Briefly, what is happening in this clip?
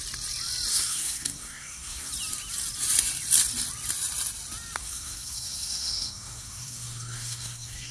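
Tropical outdoor ambience.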